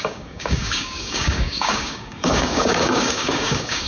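Cardboard faucet box and its packaging being handled: a few light knocks and bumps, then from about two and a half seconds in, denser rustling and bumping as the box is worked open.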